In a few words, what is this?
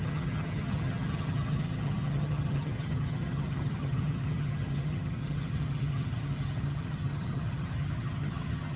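combine harvester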